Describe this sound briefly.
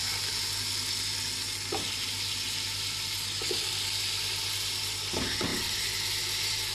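Food sizzling steadily in a hot pan.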